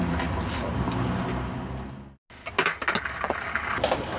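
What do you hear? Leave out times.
Skateboard clacking on stone paving.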